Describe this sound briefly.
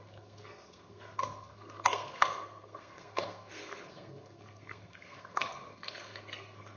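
Two dogs eating dry kibble from a shared stainless steel bowl: crunching and chewing, with scattered clicks and taps of kibble and muzzles in the bowl.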